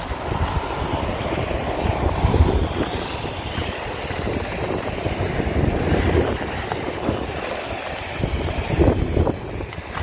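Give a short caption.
Skis scraping and hissing over groomed snow during a downhill run, with wind buffeting the microphone as a low rumble that swells and eases.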